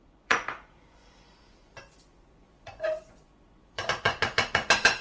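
Wooden spatula knocking and scraping against a metal nonstick wok, the pan ringing slightly: a few separate knocks, then a fast run of clinks, about seven a second, near the end.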